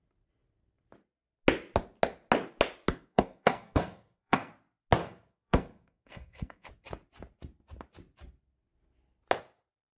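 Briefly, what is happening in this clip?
Metal tap-shoe taps striking a wooden floor in quick rhythmic phrases of toe shunts.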